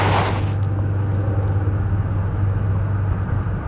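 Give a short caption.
Steady low hum from the aquaponics tank's water pump, heard with the camera underwater among the fish.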